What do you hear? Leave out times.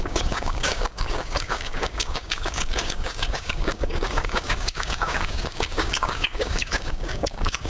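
Close-miked biting and chewing of crisp green chili peppers coated in chili flakes: a dense, continuous crackle of crunches.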